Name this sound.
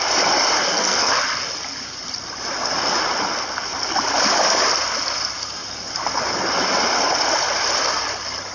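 waves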